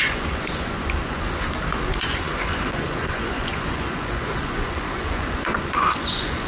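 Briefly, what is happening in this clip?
Small plastic e-bike wiring connectors and cables being handled and fitted together: scattered light clicks and rattles.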